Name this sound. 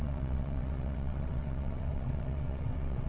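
truck engine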